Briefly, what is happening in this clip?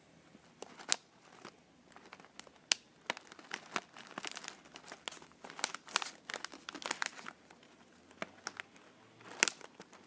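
Glossy plastic Dreamies cat-treat pouch being crinkled and squeezed in the hands: irregular sharp crackles that come in quick clusters with short pauses between them.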